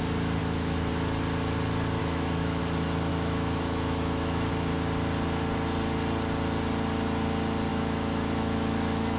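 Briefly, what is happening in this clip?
A 150-horsepower outboard motor driving a fishing boat at speed.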